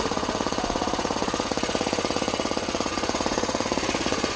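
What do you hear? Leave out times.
Harbor Freight Predator 6.5 hp (212cc) single-cylinder four-stroke engine on a motorized bicycle, idling with a rapid, even chugging.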